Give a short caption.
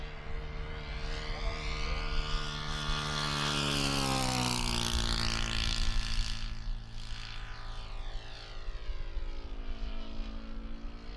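Giant-scale RC P-51 Mustang model (Topflite, GAUI F50 with a Mejzlik 21x10 propeller) flying past.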